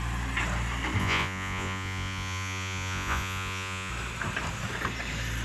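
SANY crawler excavator's diesel engine running steadily while it digs in mud, with a few short knocks scattered through.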